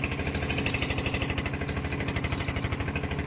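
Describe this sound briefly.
Engine running steadily at idle with a fast, even pulse.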